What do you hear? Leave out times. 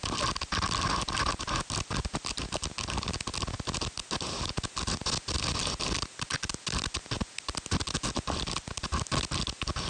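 Rain and gusty typhoon wind crackling and scratching on a phone's microphone, an uneven patter of small clicks with a few sharper knocks along the way.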